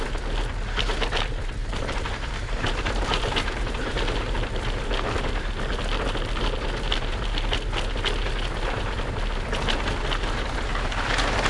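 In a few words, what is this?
wind noise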